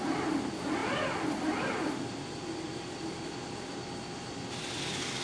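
Eagle CP60H section bending machine running as a steel angle feeds through its three forming rolls, a steady mechanical drone with faint steady whines. There are a few short rising-and-falling tones about half a second in, and a hiss comes in near the end.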